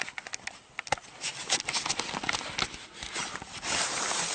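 Camera handling noise as the camera is picked up and turned: scattered rustles and clicks, then a steady rushing noise for the last second or so as something rubs against the microphone.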